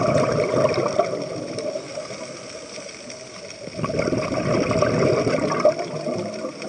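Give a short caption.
Scuba diver's breathing heard underwater.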